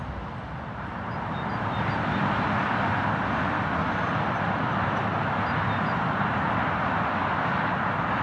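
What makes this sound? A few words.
vehicle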